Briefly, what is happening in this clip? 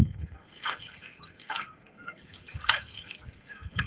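Water dripping and splashing off a wet fishing net as it is hauled by hand out of the sea over a boat's side, in short irregular splashes.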